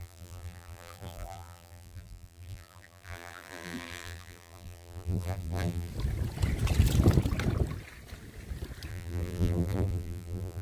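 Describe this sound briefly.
River water splashing and sloshing as a hand net is lifted, drained and worked through the water by someone wading chest-deep.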